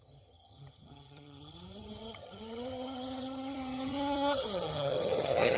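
Losi 5ive-T 1/5-scale RC buggy's Zenoah G320 two-stroke engine, running through a big-bore silenced exhaust, revving higher and growing steadily louder as the buggy approaches. About four and a half seconds in, the pitch drops and wavers, and it is loudest as the buggy comes close near the end.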